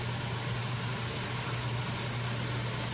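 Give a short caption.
Thin zucchini slices sizzling in hot oil in a pan, a steady frying hiss.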